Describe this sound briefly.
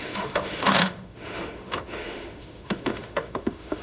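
Handling noise.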